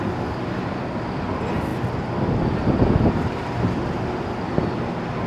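Steady open-air noise of a carrier flight deck: wind and a low rumble of distant machinery, with a few small bumps around two and a half seconds in.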